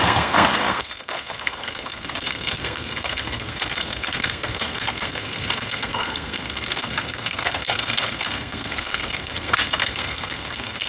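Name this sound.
campfire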